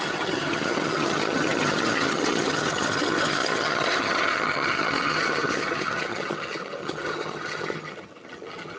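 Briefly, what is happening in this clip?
Model railway train running on the track, whirring and clattering.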